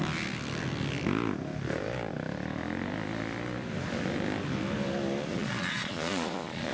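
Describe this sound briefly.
Dirt bike engines revving hard as racers pass, the pitch rising and falling again and again as the riders open the throttle and shift.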